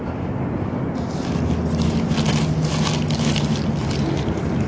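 Paper and takeout wrappers rustling and crinkling as food is handled, with a run of soft crackles in the middle, over a steady low hum.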